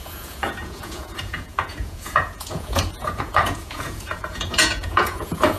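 Irregular small clicks and taps as the interior cover of a Schlage BE365 keypad deadbolt is handled and fitted onto its mounting plate.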